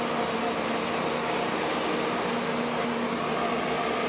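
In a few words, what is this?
laser screed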